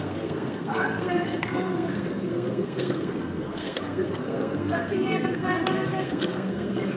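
Casino chips clicking and clacking as they are picked up, stacked and set down on a roulette table, a scatter of short sharp clicks over a background of indistinct voices.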